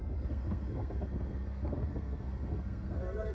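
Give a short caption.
1951 MG TD's 1250 cc XPAG four-cylinder engine running at road speed, with wind noise on the microphone.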